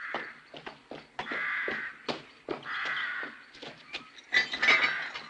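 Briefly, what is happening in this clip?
Scattered outdoor knocks, clicks and footsteps.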